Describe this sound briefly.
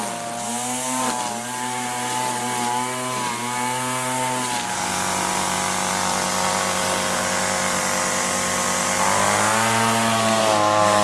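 Gas-powered two-stroke string trimmer running at a distance, its engine note wavering up and down as the throttle is worked.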